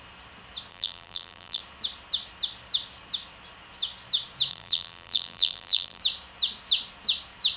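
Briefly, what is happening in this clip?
Baby chicks peeping close by: short, high peeps, each falling in pitch.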